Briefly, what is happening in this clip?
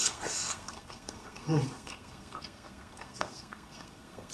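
Close-up mouth sounds of a person chewing spicy fried noodles and fried chicken, with scattered wet smacks and clicks.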